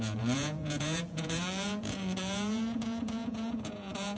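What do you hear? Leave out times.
Lowered Honda Civic sedan's engine revving through a loud twin-tip exhaust.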